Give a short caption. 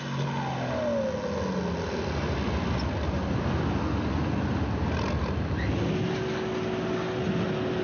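International Harvester farm tractor's engine under full load pulling a weight-transfer sled, its pitch slowly dropping as it bogs down.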